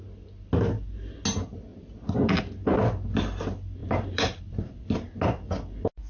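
A hand mixing and squeezing a crumbly dough in a glass bowl: irregular rustling and scraping, with knocks and clinks of fingers and bowl against the glass, starting about half a second in.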